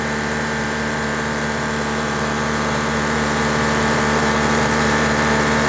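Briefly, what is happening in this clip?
A small high-speed power grinder running steadily, cleaning up welds on a steel body patch.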